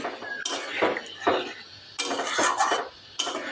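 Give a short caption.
Metal spatula scraping and knocking against a metal kadai while stirring a thick egg and potato curry, in quick, irregular strokes.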